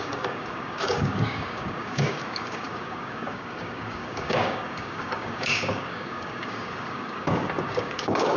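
Scattered clicks, knocks and scrapes of pliers and other metal hand tools working at a boiled cow skull and knocking against a plastic utility sink, about eight separate strikes, the loudest and longest a little before the end.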